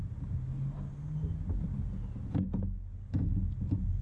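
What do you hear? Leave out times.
Knocks and clunks of an aftermarket towing mirror being worked onto its mount on a pickup truck door, with several sharp knocks over a low steady hum.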